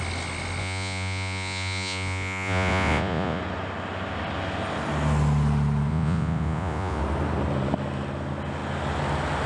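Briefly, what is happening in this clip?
Heavy diesel trucks towing race car transporter trailers driving past one after another, engines running under load as they pull through, with tyre noise and passing traffic.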